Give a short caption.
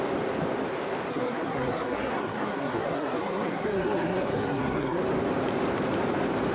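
Steady wind on the microphone and sea noise aboard a ship, with a faint steady hum underneath.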